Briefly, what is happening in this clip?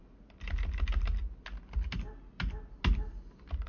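Typing on a computer keyboard: several quick runs of keystrokes with short pauses between them, as commands are entered at a terminal.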